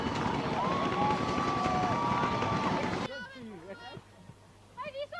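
Cheering over a goal at an outdoor football pitch: a noisy wash of voices with one long held shout. It breaks off suddenly about three seconds in, leaving only faint calls from players.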